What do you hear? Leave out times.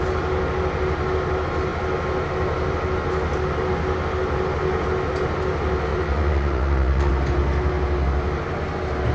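Concrete mixer truck's diesel engine running steadily, a constant droning tone over a deep rumble.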